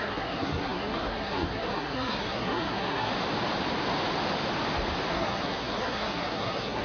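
Ocean surf: waves breaking and whitewater washing through the shallows, a steady rush without a pause.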